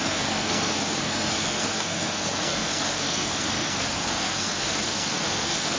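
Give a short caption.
Compact street sweeper running: a steady loud rushing hiss from its suction and brushes, over a low engine hum, as its rotating steel-bristled side brushes scrub the brick pavement.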